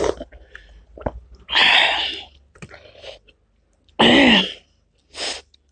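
Slurping sips of local chicken soup drunk from a bowl, with breaths between. About four seconds in comes a loud, short throat-clearing cough.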